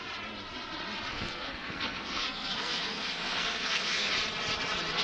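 RC model turbine jet engine running in flight, its whine and rush growing louder as the jet comes closer. A short knock comes near the end.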